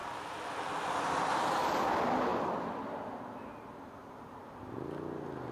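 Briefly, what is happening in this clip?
Cars passing on the road.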